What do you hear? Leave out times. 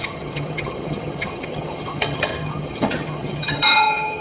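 Kitchen scissors snipping fresh herbs into a plastic bowl in a run of short sharp clicks.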